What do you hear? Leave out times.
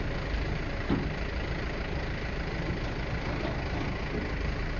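Flatbed tow truck's engine idling steadily.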